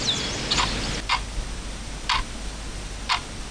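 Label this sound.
clock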